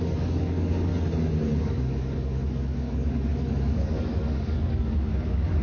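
Cummins ISBe 6.7 inline-six diesel of an Agrale MT15 city bus running steadily through a free-flow straight exhaust (escape libre), a low, rough drone. Its tone shifts slightly about one and a half seconds in.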